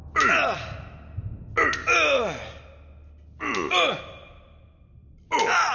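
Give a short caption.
A man crying out in pain again and again, about five cries, each sliding down in pitch.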